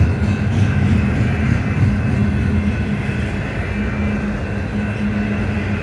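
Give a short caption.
Union Pacific double-stack container train rolling past.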